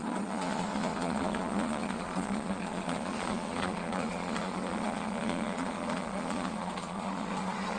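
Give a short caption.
Model railway train running: a locomotive's small electric motor hums steadily while its wheels and the coaches rumble along the track.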